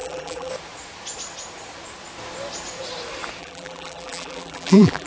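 Small birds chirping in the hedgerow, short high calls now and then over a quiet rural background. About four and a half seconds in, one brief, loud voice-like sound falls steeply in pitch.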